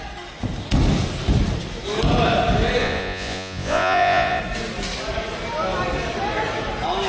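Heavy thuds of bodies and feet landing on the competition mat as two aikido randori competitors grapple, three loud ones between about a half and two seconds in, echoing in a large hall. Voices call out just after the thuds.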